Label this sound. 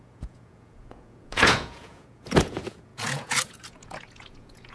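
rummaging and chewing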